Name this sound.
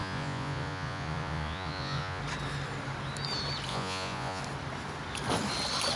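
river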